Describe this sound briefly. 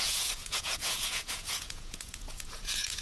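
A cotton cloth rustling and rubbing as a rack of raw lamb ribs is handled and turned on it, coming in irregular bouts with scattered light clicks.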